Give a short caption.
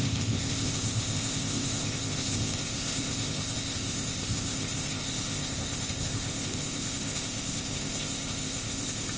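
Kitchen faucet running a steady stream into a stainless steel sink, the water splashing over raw chicken pieces as they are rinsed by hand.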